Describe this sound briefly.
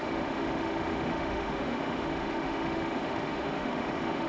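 Steady hum of cooling fans in bench test equipment, a constant whir with a low tone and a few higher tones held over an even hiss.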